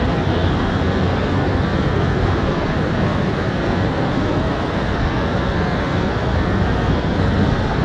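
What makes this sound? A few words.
rain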